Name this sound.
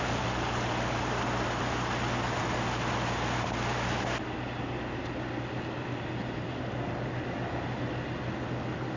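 rushing water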